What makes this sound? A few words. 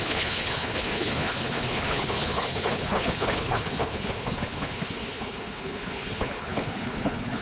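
steam train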